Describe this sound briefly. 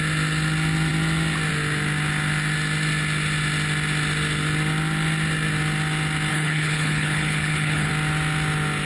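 Snowmobile engine running steadily under throttle while ploughing through deep powder snow, its pitch holding nearly level.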